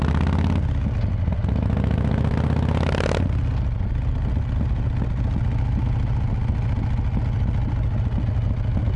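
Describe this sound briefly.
Harley-Davidson Breakout's V-twin with an S&S 475 cam, running through Vance & Hines pipes with quiet baffles, pulling steadily under way.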